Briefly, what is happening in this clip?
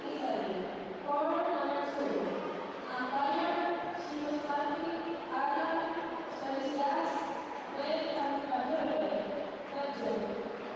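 Steady murmur of a large indoor hall.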